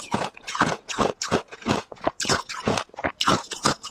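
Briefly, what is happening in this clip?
Passion-fruit ice being bitten and chewed close to the microphone, a dense run of rapid crunches.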